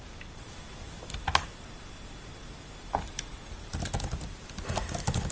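Typing on a computer keyboard: irregular key clicks, a few at a time with pauses between them.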